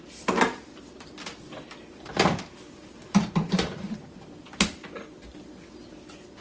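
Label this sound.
power cord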